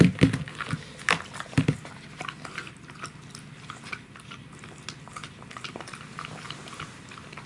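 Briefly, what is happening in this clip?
Pembroke Welsh corgi nosing at and chewing on stacked plastic boxes.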